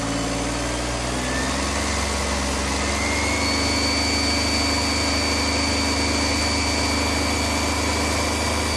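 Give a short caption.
2006 Smart fortwo's 0.8-litre three-cylinder turbodiesel being revved.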